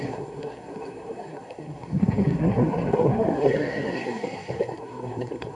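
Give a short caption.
A scuba diver breathing through a regulator underwater: a rush of exhaled bubbles.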